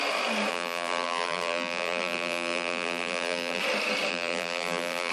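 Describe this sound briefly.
Electric toothbrush buzzing steadily while brushing teeth.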